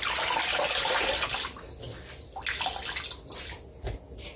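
Water splashing and dripping as handfuls of blanched pepper leaves are lifted out of a steel bowl of rinse water and squeezed out by hand. The splashing is loudest for about the first two seconds, then gives way to scattered small splashes and drips.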